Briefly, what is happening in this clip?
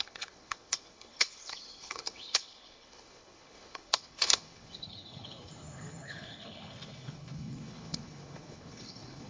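A string of sharp metallic clicks from a Browning BAR 4X semi-automatic rifle being handled at its action.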